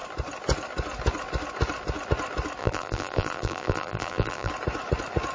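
Small vintage single-cylinder stationary engine, just started by spinning its flywheel, running steadily with a regular beat of about five firing thumps a second.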